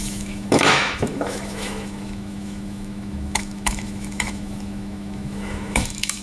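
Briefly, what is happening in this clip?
Irregular small clicks, taps and a few short scrapes of hand tools and smartphone parts being worked during a screen replacement, over a steady electrical hum.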